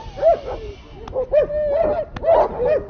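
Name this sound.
dog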